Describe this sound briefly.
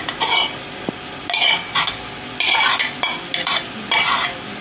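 Metal spoon repeatedly scraping sautéed onions and garlic out of a metal pot onto browned meatballs in an aluminium pan: a run of short, irregular scrapes and clinks over a light, steady sizzle.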